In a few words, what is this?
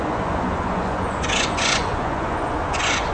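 woodpecker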